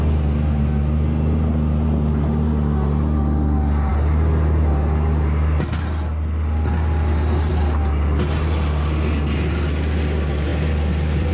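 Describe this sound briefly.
Bobcat 463 skid steer's diesel engine running as the machine drives with its plow blade.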